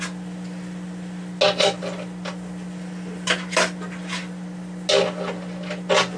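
Small metal sockets clicking and clinking in a socket set as they are picked through and tried for size, about seven sharp clicks at irregular spacing. A steady low electrical hum runs underneath.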